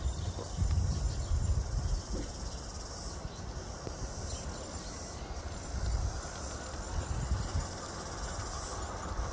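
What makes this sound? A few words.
insects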